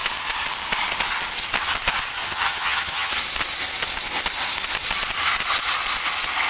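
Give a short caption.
Pressure washer jet blasting a vehicle's brake drum and the wet concrete beneath it: a steady hiss of spray with constant spattering of water.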